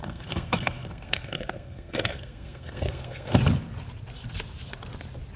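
Rustling and crinkling of cloth and props being pulled out of a cardboard box, with scattered light clicks and one louder thump about three and a half seconds in.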